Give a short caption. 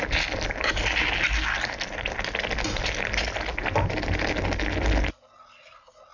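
Diced onion and spices sizzling in a small stainless steel pan while a metal spoon stirs and scrapes, with many sharp clicks. After a sudden drop comes a quieter stretch of faint soft ticks as thick cooked dhal is stirred.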